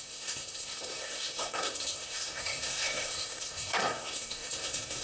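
Split logs and slab wood being tossed into the firebox of a large wood-fired boiler during its first lighting: scattered knocks and clatters of wood on wood and steel, the loudest about four seconds in, with crackling from the burning kindling.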